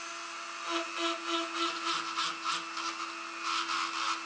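Dremel rotary tool running with a steady whine, its diamond bit grinding filler on a lead toy figure's leg. From about a second in, it rasps against the work in quick repeated strokes, about three or four a second.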